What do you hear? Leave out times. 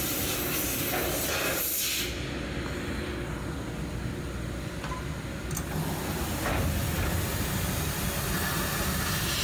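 Fiber laser cutting machine cutting thin stainless steel sheet: a steady hiss from the cutting head's assist-gas jet, surging on and off in many short pulses.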